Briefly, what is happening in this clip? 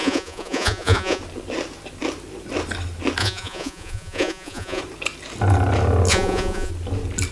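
Close-up mouth sounds of a person biting and chewing crisp fried wonton skins.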